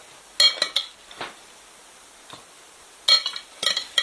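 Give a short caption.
Metal spoon clinking and scraping against a glass salad bowl and other bowls as salad is mixed and dished out: irregular sharp clinks with a ringing tone.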